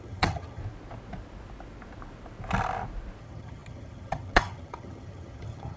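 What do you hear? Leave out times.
The plastic shell of a drone remote controller being pried open by hand: scattered sharp clicks and snaps of the case halves and clips.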